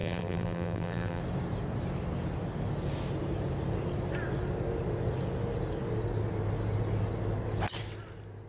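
A driver striking a golf ball off the tee: one sharp crack about seven and a half seconds in, the loudest sound, over a steady low hum.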